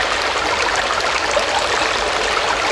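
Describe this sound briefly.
Running-stream water ambience in the breakdown of an early-1990s house track.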